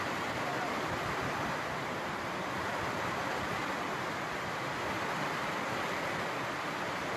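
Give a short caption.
Heavy monsoon rain pouring steadily, a dense, unbroken hiss that swells slightly now and then.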